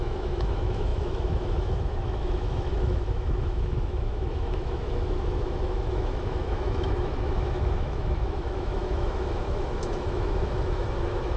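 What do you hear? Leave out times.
A bicycle riding along at speed: wind rushing over the microphone and tyres rolling on the road.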